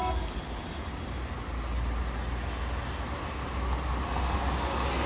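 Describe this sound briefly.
Road traffic on a multi-lane city street: a steady low rumble of passing cars, swelling as vehicles go by.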